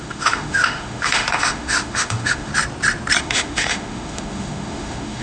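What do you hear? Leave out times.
Threaded metal lightsaber hilt sections, brass and chrome, being screwed together by hand.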